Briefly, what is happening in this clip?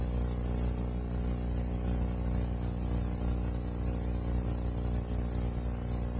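A steady low hum with many overtones, unchanging in pitch and level, which starts abruptly.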